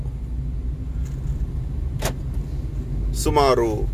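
Steady low rumble of a car heard from inside the cabin, with one sharp click a little past halfway.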